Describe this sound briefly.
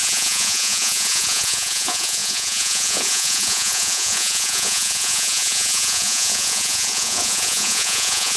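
Chopped tomatoes frying in oil in a pan with a steady sizzle, turned now and then with a spatula.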